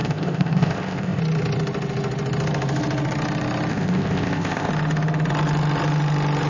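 Water draining in a swirling vortex through a sink drain beneath an upturned Pyrex bowl: a loud, steady rushing drone with a low hum that wavers slightly.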